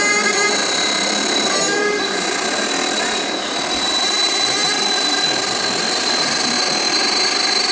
Lyon, Passage de l'Argue, Larseneur Orchestra